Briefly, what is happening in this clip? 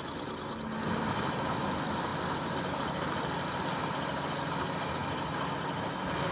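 Tool-post grinder's abrasive wheel grinding a steel crankshaft journal turning in a lathe: a steady, high-pitched squealing whine.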